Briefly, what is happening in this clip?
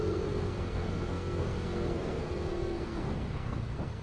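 Motorcycle engine running while being ridden, its pitch rising and falling again and again as the throttle opens and eases.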